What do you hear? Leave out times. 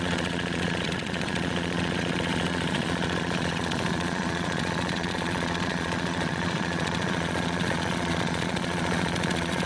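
185-type single-cylinder diesel engine running steadily under load, with the rapid beat of a single cylinder, as it drives a water pump. Muddy water gushes from the discharge pipe and splashes onto the ground.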